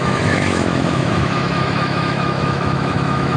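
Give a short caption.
Engine of a moving road vehicle running steadily, with road and wind noise.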